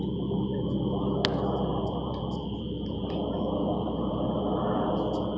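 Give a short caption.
Steady low drone of a C-130's turboprop engines passing overhead, under a continuous high, even insect trill.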